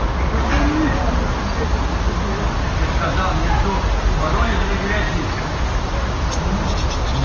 Foley, Village, Roomtone, Russia
Empty, Quiet, Room, Roomtone, Russia, Tone, Village